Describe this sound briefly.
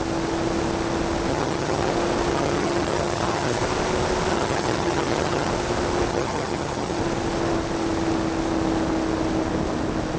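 Electric motor of a hotliner model plane running with a steady whine over the rush of airflow on the onboard microphone.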